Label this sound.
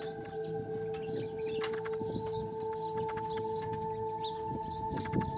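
birds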